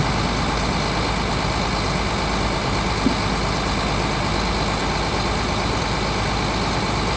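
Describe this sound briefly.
Heavy earthmoving machinery's diesel engine running steadily.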